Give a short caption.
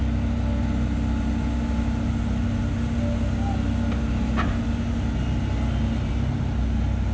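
Volvo EC210 crawler excavator's diesel engine running steadily through a dig-and-dump loading cycle into a dump truck. A few short sharp knocks break through.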